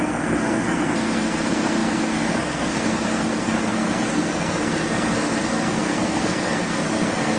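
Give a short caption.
Optical bean color sorter and the processing machinery around it running: a loud, steady hum with hiss.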